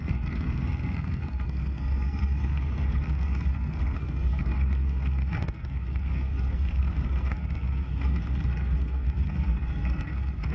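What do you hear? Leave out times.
A 600 cc Mini Cup race car's engine running hard lap after lap, heard from a camera mounted on the car's hood.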